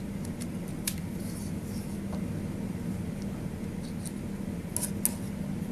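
A few faint clicks of small plastic and metal parts being handled as a spindle assembly is put back together: one about a second in and a short cluster near the end, over a steady low hum.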